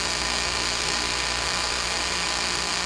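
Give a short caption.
Steady electrical mains hum with a faint hiss: many steady tones stacked from low up to a thin high whine, with no change and no game sounds.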